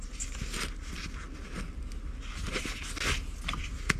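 Old leather shift boot being peeled and pulled off its plastic frame by hand: rustling and scraping of leather against plastic, denser about two-thirds of the way in, with a sharp click near the end.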